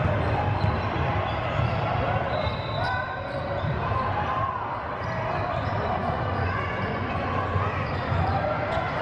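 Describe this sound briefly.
Basketball game in a gym: a ball bouncing on the hardwood court, short high sneaker squeaks, and the continuous chatter of players and spectators, all echoing in the large hall.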